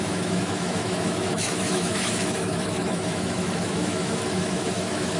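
Water and coconut milk heating in a stainless steel pressure-cooker pot, over a steady low hum, with a brief hiss about one and a half seconds in.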